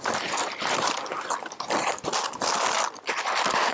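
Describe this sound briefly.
Tissue paper rustling and crinkling in irregular bursts as a pair of mules is unwrapped and lifted out of a shoebox.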